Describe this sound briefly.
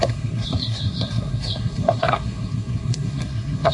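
Screwdriver driving the screws of a push-mower carburetor, giving scattered small metal clicks and a few sharper knocks, over a steady low hum.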